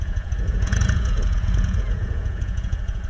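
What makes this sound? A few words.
motorcycle engine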